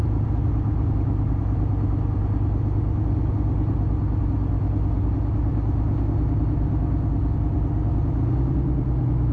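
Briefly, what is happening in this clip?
Engine of a sport-fishing charter boat running steadily under way, loud and close from on deck, a low, even pulsing drone.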